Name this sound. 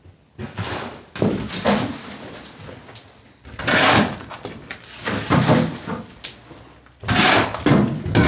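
shovel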